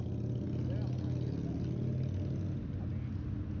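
A motor vehicle engine running close by in street traffic: a steady low rumble.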